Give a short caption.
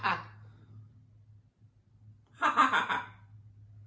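A macaw mimicking human laughter.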